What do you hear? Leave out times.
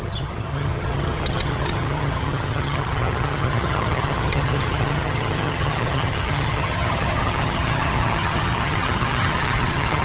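City street traffic.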